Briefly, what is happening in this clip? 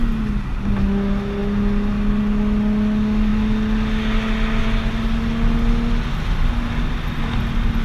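Nissan 370Z's 3.7-litre V6, fitted with Stillen G3 long-tube cold air intakes, pulling under acceleration.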